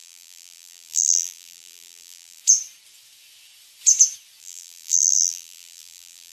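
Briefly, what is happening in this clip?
Small songbirds calling in the cold.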